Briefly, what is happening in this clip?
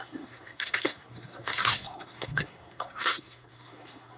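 Cardboard hobby box of hockey cards being opened and its card packs handled: irregular crinkling, rustling and scraping of packaging.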